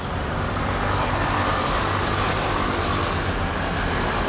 Control Yuan, Taipei - labor protests
labor protests, Sony PCM D50 + Soundman OKM II
中正區 (Zhongzheng), 台北市 (Taipei City), 中華民國, May 2012